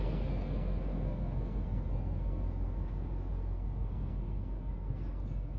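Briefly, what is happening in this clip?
Diesel-hauled passenger train rolling slowly past over a steel bridge.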